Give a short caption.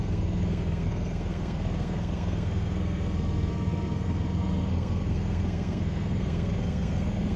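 Steady engine drone and rumble of a passenger vehicle, heard from inside its cabin.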